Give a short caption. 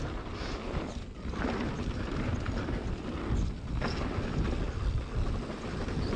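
Mountain bike riding fast down a dirt and gravel trail: wind buffeting the action camera's microphone over tyre rumble and knocks and rattles from the bike.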